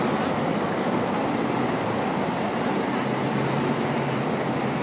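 Steady city traffic noise, with a low engine hum coming in about halfway through.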